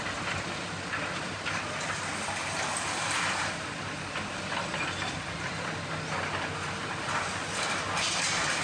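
Excavator diesel engines running in a steady drone, with scattered clanks and rattles of demolition rubble being worked and a louder burst of clatter near the end.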